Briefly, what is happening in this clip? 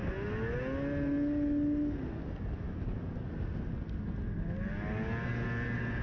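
Arctic Cat ZL600 snowmobile's two-stroke engine running along the trail, its pitch rising several times as the throttle is opened.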